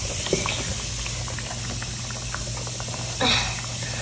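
Large bath bomb fizzing under water with many small pops, while hands squeeze it and slosh the water in the tray; a light knock at the start and a brief louder rush near the end.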